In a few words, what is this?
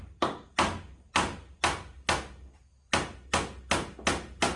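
wood strikes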